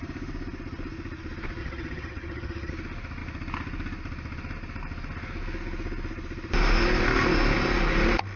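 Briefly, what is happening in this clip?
ATV engine running steadily and quietly.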